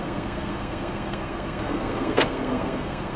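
A metal storage drawer on ball-bearing slides is pushed shut and latches with one sharp click about two and a half seconds in, over a steady low hum.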